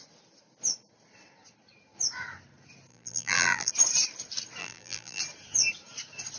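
Birds calling in a garden: short high chirps that drop in pitch, about every second or so. From about three and a half seconds in, louder, harsher calls join them, along with rustling noise as the phone is carried.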